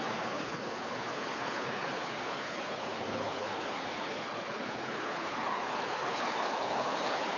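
Steady rushing noise of street traffic, swelling about five and a half seconds in, with a faint low hum coming and going.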